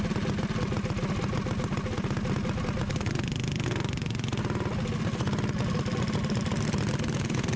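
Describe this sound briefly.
Onboard sound of a Predator 212 single-cylinder four-stroke kart engine running steadily at low speed, a constant low drone with no revving, with other kart engines around it.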